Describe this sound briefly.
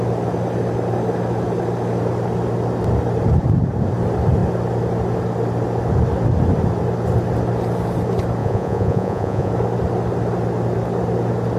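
A steady low mechanical hum, with a few brief swells of louder noise.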